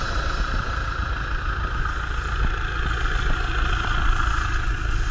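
Off-road 4x4's engine running steadily at low revs as the vehicle drives slowly through tall grass, heard from a camera mounted on the vehicle.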